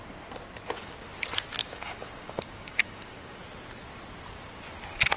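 A little husky moving about: scattered light clicks and taps, with the loudest pair just after five seconds in.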